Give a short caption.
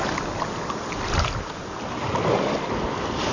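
Ocean surf washing up a sandy beach in a steady hiss of foam and water, with wind on the microphone.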